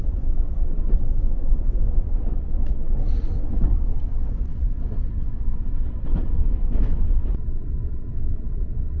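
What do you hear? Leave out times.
Express train running, heard from inside a passenger compartment: a steady low rumble with scattered short clicks.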